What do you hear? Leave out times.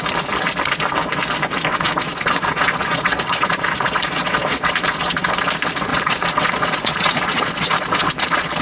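Steady rasping of potatoes being rubbed by hand over a homemade punched-tin grater, with scattered sharp clicks.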